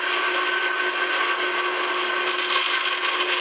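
Metal lathe running steadily, its motor and gearing giving a steady hum with a faint whine, while a tool cuts a thread groove into a urethane skate wheel. One of the whining tones drops out near the end.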